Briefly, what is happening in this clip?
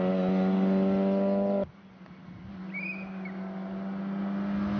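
Škoda Felicia rally car's engine at high revs as it drives past at stage speed, the note held high for long stretches.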